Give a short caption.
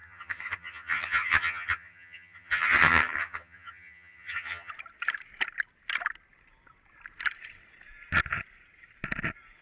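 A person crawling through a corrugated pipe. Gloves and body scrape and knock against the ridged wall, with splashing from muddy water, in irregular bursts.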